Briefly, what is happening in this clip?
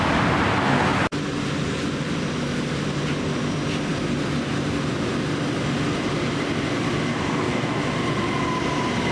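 Steady road traffic on a busy multi-lane road, with a heavy low engine rumble.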